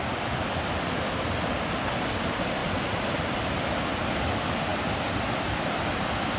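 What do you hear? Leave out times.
Steady, even rush of fast-flowing creek water through a canyon, with no breaks.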